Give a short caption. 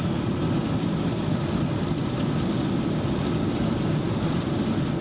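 Boeing 737-900 jet engines and airframe heard from the cabin over the wing during the landing rollout.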